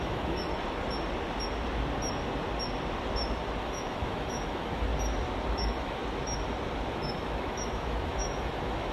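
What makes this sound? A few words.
kingfisher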